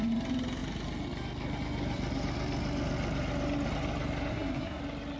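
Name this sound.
tractor engine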